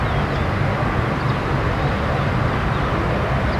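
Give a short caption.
Steady outdoor background of distant road traffic, with scattered faint short high chirps.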